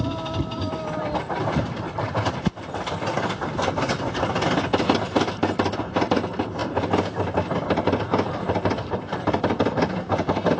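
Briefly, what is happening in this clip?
Roller coaster train clattering and rattling along its track at speed, heard from a seat on board.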